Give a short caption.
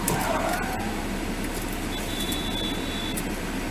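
Steady low hum of a car's engine and road noise heard inside the cabin through a dash cam's microphone.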